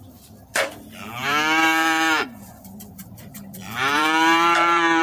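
A six-month-old calf mooing twice, two long calls that each rise a little and fall in pitch, preceded by a sharp click about half a second in.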